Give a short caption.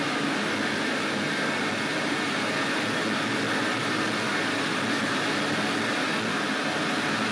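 Homemade gas turbine engine running loudly and steadily on its propane start-up gas instead of liquid fuel.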